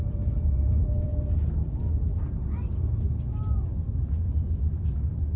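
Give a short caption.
Cabin noise of a Wright StreetDeck Electroliner battery-electric double-decker bus on the move: a steady low rumble from the road and running gear.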